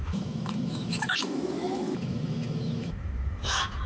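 A woman's short, sharp breaths, one about a second in and another near the end, over faint rustling of movement.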